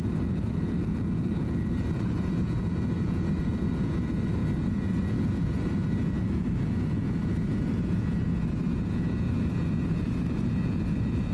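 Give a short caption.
Boeing 737-800 heard from inside the cabin during its takeoff run: the CFM56 jet engines and the rolling airframe make a steady, loud low rumble with a thin fan whine.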